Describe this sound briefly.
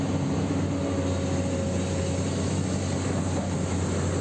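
Huina 1594 RC excavator travelling on its tracks: a steady electric motor and gearbox drone with a constant high whine, and a few scattered clicks from the tracks.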